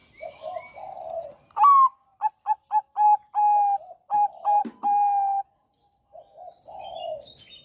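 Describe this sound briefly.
Zebra dove (Bangkok-strain perkutut) singing.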